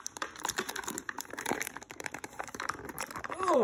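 Rapid irregular clicks and crinkles of plastic toy packaging being handled. Near the end a voice slides down in pitch.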